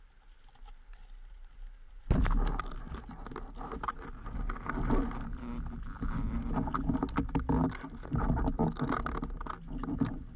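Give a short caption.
Heard underwater.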